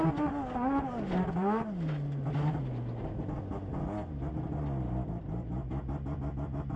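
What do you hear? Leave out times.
Rotary engine of the Rumbull stadium race truck, heard from inside the cab.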